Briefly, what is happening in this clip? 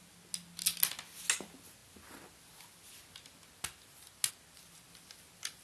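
Plastic Lego bricks clicking and clattering as pieces are handled and pressed together.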